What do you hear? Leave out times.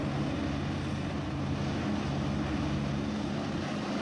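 Passenger hovercraft's engines and twin ducted propellers running as the craft manoeuvres on the pad, a loud steady drone with several low hum tones.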